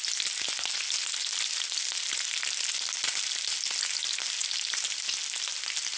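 Food sizzling as it fries in hot oil: a steady crackling hiss scattered with many small sharp pops.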